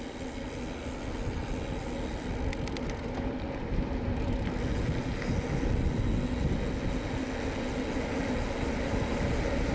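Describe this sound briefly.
Wind rushing over the microphone of a bicycle being ridden along a road, with several motor vehicles passing that swell up and fade.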